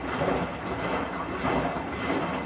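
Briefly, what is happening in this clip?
Miele Softtronic W5820 front-loading washing machine in its wash cycle: water swishing and splashing in the turning drum in repeated irregular surges.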